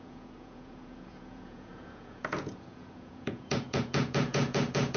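A small hammer tapping brass threaded standoffs into drilled holes in a wooden enclosure. A few knocks come about two and a half seconds in, then a steady run of light, even taps, about five a second.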